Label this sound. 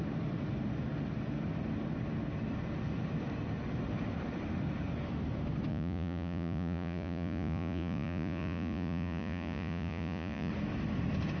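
vehicle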